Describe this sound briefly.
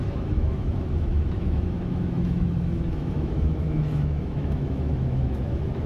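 City transit bus under way, heard from inside the cabin: a steady low rumble of engine and road noise.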